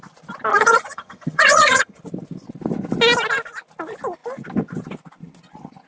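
Three short, high-pitched wavering vocal cries: one about a second in, a louder one near two seconds, and a last one just after three seconds.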